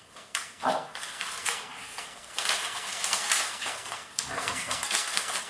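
Plastic packet of Parmesan cheese being pulled and torn open. It crackles and rustles in irregular bursts, with a sharp click at the start and another about half a second in.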